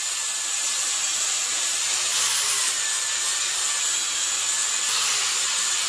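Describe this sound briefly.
Electric angle grinder grinding a steel plate: a steady grinding hiss over the motor's hum.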